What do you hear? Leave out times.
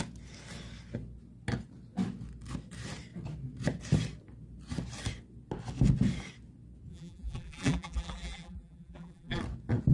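Kitchen knife slicing raw red and green bell peppers into strips on a wooden cutting board.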